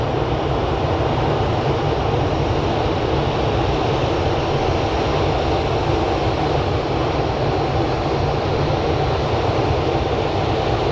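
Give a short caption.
Boeing 717's twin rear-mounted Rolls-Royce BR715 turbofans on final approach, a distant steady jet rumble and hum.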